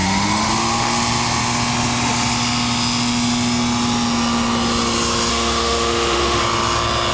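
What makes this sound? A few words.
aircraft engine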